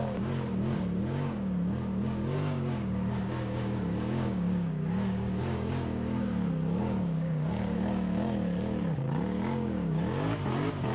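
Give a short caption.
Off-road vehicle engine revving in repeated surges, its pitch rising and falling as it works up a steep dirt hill climb.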